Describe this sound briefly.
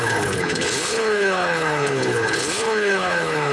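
Yamaha R1-Z's 250 cc two-stroke parallel-twin engine idling through its stock twin silencers.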